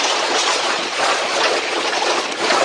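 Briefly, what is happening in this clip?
Steady rush of water and wind around a sailing catamaran under way, with small splashes in the hiss.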